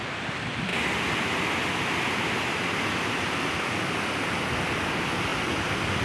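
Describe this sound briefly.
Rushing water of a rocky mountain stream cascading over boulders in small waterfalls, a loud steady rush.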